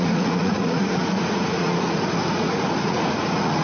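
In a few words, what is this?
tractor engine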